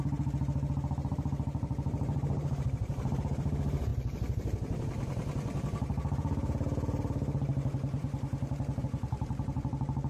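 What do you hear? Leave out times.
Motorcycle engine running steadily while riding, heard throughout.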